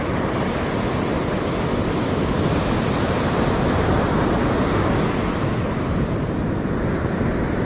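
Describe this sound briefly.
Pacific Ocean surf washing steadily on a sandy beach, with wind rumbling on the microphone.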